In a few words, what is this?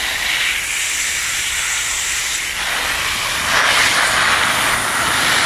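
water spray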